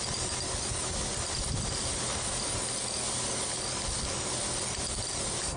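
Aerosol can of Citadel spray primer spraying in one continuous stream: a steady hiss that stops shortly before the end.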